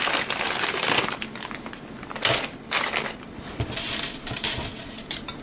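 Small plastic bag crinkling and rustling as a hand fishes a short Teflon tube out of it, with a couple of sharper clicks near the middle.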